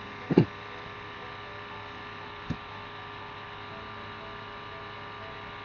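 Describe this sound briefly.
Small built-in sampling pump of an UltraRAE 3000 photoionisation detector running steadily as it draws air through a benzene sampling tube, a steady hum of several tones.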